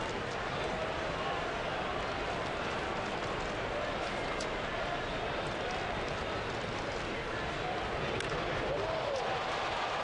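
Steady ballpark crowd murmur, then, about eight seconds in, a single sharp crack of a wooden baseball bat hitting a pitched ball for a long foul, with the crowd getting louder after it.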